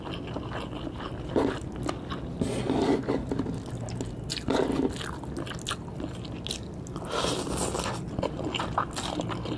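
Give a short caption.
Close-miked eating: a person chewing and biting papaya salad with rice noodles, wet chewing broken by many irregular crunches.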